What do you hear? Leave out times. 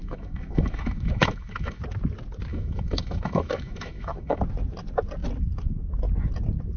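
Low rumble of wind and sea against a small boat's hull, with a string of short knocks and taps as fish and hand line are handled on deck.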